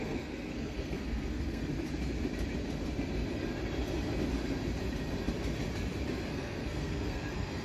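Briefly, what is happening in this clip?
Freight train of covered hopper cars passing close by: a steady, loud rumble and clatter of steel wheels rolling on rail.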